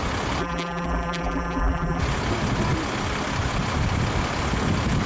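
Street traffic noise: road vehicle engines running, with an uneven low rumble.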